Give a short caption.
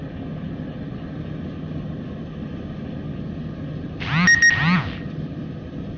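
Maxxi Bimo 102L rice combine harvester engine running steadily.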